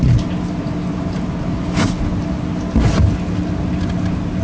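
Handling noise from a smartphone being held and moved: a few short soft bumps and rustles near the start, about two seconds in and about three seconds in, over a steady low hum.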